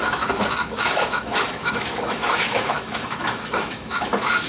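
A group of cats eating wet food from bowls on a tile floor: a busy run of chewing and lapping with many small clicks.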